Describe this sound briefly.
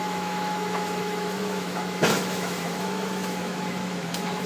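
Hitachi Zaxis 200-5G hydraulic excavator's diesel engine running steadily with a constant hum while it swings and digs. Sharp knocks and cracks break in now and then, about a dozen in all, as the bucket and boom work the ground and brush.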